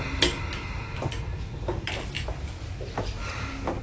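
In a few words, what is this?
electric train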